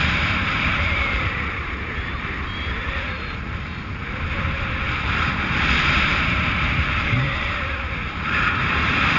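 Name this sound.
wind noise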